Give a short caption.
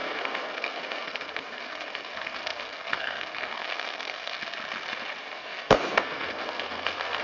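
Aerial fireworks shells bursting.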